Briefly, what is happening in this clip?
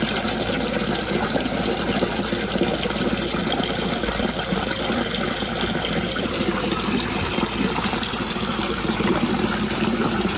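Garden pond fountain bubbling up and a stream of water pouring from a barrel filter's outlet pipe into the pond: steady splashing and trickling.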